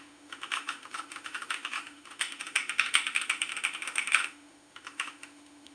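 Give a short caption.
Typing on an E-Yooso Z686 65% mechanical keyboard with red linear switches.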